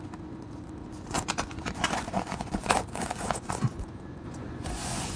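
Plastic keyboard bezel of a Dell Precision 7530 laptop being pressed down into place: a run of small clicks and snaps, then a brief rubbing hiss near the end.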